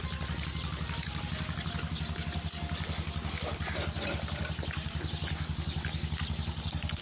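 An engine running steadily at idle, a fast, even low throb, with scattered wet clicks and smacks of someone eating meat off the bone by hand.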